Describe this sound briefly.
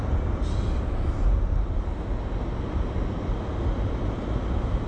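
Steady rumble of tyre and wind noise inside a car's cabin, driving at about 40 mph on a snow-dusted road in strong blizzard winds.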